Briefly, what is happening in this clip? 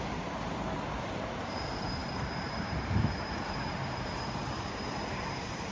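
Steady city street noise, a low rumble of traffic.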